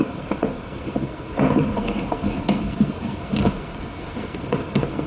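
Flathead screwdriver turning out the screws of a plastic light-switch wall plate. Small, irregular clicks and scrapes of the blade on the screw heads, with the plastic plate knocking as it is handled.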